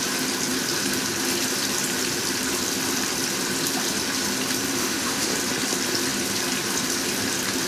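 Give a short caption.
Steady hiss of running water, unchanging, with a faint low hum beneath it.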